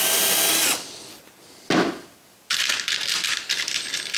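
Cordless drill-driver running steadily as it drives a screw through a metal drawer runner into a timber support, stopping about a second in. Then a single sharp knock, and a run of clicking rattles as small screws are picked from a plastic tray.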